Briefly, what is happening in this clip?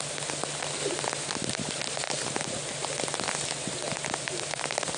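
Footsteps squelching and splashing through wet, liquid mud.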